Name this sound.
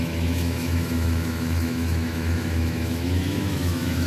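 brush cutter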